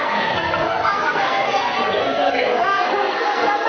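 Speech only: excited talking into a microphone, with other voices chattering around it in a large room.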